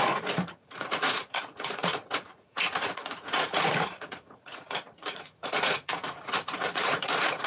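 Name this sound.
pencils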